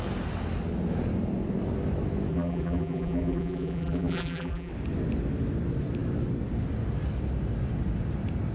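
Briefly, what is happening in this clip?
Road noise heard from a moving e-bike: a loud, steady rush of wind and traffic.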